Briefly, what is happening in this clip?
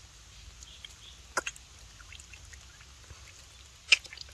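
Baby macaque sucking milk from a bottle teat.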